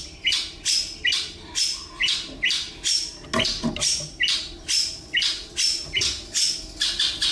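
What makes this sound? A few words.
shrike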